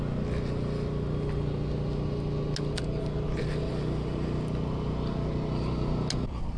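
A motor running steadily in the background: a low hum with a few level tones that drops away about six seconds in. Two sharp clicks sound, about two and six seconds in.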